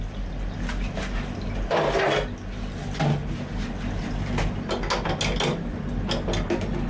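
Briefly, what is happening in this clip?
Toilet cistern lid being handled and set back on the tank.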